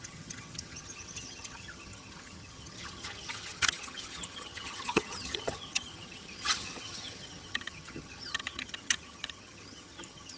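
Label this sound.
birds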